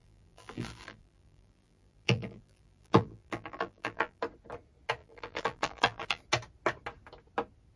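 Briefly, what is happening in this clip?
Hard painted figure parts being set down on a wooden tabletop and fitted together.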